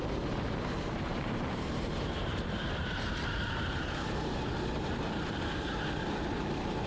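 Racing kart's engine running hard at speed, heard from the driver's seat with wind on the microphone; the speed drops toward the end as the kart slows for a corner.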